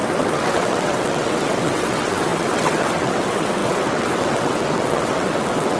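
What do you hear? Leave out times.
Fast mountain river rushing, a steady, even noise of running water that neither rises nor falls.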